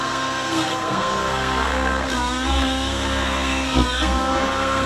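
Nitro RC helicopter in flight: OS 105HZ-R two-stroke glow engine and rotors running steadily, the rotor head at about 2000 rpm. The engine note dips briefly and recovers twice as it loads up in manoeuvres.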